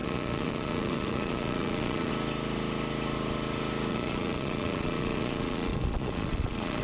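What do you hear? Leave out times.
AmeriQuip Eagle 40H towable boom lift's engine and hydraulic power unit running steadily.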